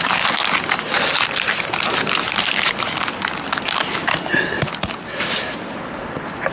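Aluminium foil crinkling as it is folded and crimped by hand into a parcel: dense crackling for about five seconds, two sharp knocks about five seconds in, then only a few faint crinkles.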